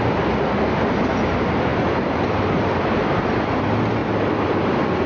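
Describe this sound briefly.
Steady, loud rumbling noise without let-up.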